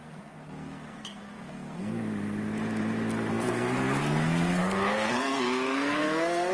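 McLaren 675LT's twin-turbo V8 ticks over, then the car pulls away. The revs climb steadily for several seconds, with a brief dip near the end.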